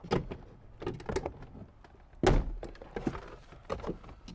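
Plastic retaining clips of a Ford F-150 rear door trim panel popping loose as the panel is pried off: several sharp snaps, the loudest about halfway through.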